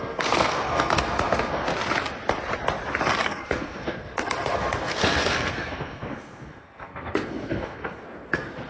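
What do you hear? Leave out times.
Fireworks and firecrackers going off.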